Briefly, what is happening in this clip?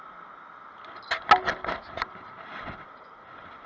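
A landed striped bass being handled on shoreline rocks: three short bursts of sharp slaps and pebble clatter.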